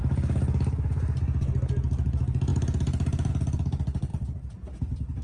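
A motor engine running close by with a fast, even beat, the loudest sound here; it fades down about four seconds in.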